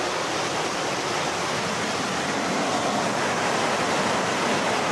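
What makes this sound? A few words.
ocean waves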